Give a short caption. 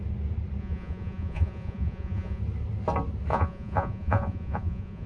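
Light metallic clinks, about five in quick succession, as a LEAP-1B titanium fan blade is worked into its dovetail slot in the fan disk.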